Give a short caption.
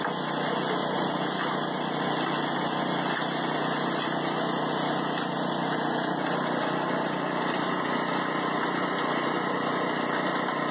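Vintage Jaeger cement mixer running: its small single-cylinder engine runs steadily while the drum turns a batch of wet concrete mix.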